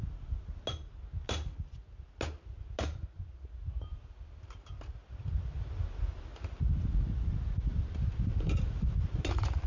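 Hammer striking a cold chisel to cut through steel wire on a wooden stump: four sharp metallic blows with a short ring, about half a second in and over the next two seconds. A low rumble and a couple of weaker knocks follow near the end.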